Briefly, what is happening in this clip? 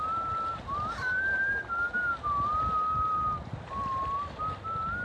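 A person whistling a slow tune, holding each note and stepping between pitches, with short breaks between phrases, over a low rumble.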